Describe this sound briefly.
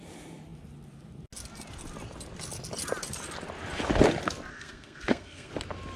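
Handling noise: scattered knocks and rustles of fishing gear being moved about.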